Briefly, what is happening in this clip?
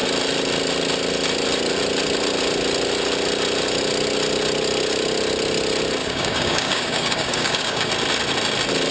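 A Stoxkart's engine running hard, heard from inside the cockpit over rough road and track noise.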